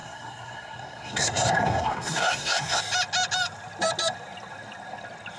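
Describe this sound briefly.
Scuba regulator breathing underwater.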